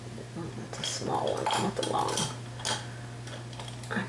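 Paintbrush handles clinking against each other and their holder as the brushes are sorted through, with several sharp clicks and rattles about one to three seconds in.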